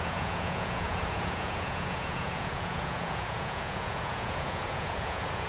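Steady rushing outdoor background noise, with wind fluttering on the microphone, and a faint thin high whine near the end.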